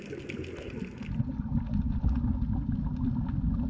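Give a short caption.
Muffled underwater noise picked up through a camera housing: a dense low rumble with the bubbling and gurgling of scuba divers' exhaled bubbles.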